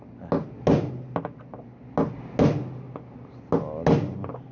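Three pairs of sharp hammer strikes, with a lighter tap between the first two pairs, on a tool set against a new ball bearing's outer edge. They drive the bearing into the washing machine tub's bearing housing until it seats level.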